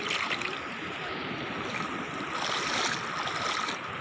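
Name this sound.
river stream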